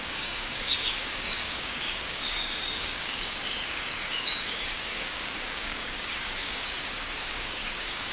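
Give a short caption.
Several wild birds singing and calling together: a steady mix of short, high chirps, quick trills and brief whistled glides, overlapping throughout, with a soft background hiss.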